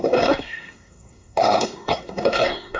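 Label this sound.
kitchen utensils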